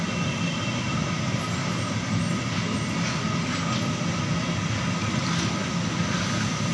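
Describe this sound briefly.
Steady rushing noise of a gas burner heating a large aluminium degh of chicken curry and water toward the boil.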